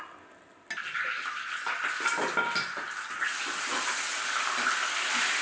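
Chopped garlic and chillies going into hot oil in a large wok: a sudden sizzle starts about a second in, with a metal spatula scraping and clicking against the wok, then settles into a steady frying hiss.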